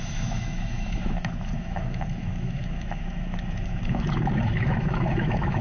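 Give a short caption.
Underwater sound of a scuba diver breathing through a regulator.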